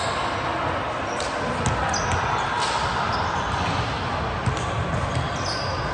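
Din of a large indoor sports hall during volleyball play: a steady wash of noise with scattered sharp thumps of volleyballs being hit and bouncing on the courts, and faint voices.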